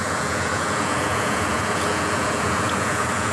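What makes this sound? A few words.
fan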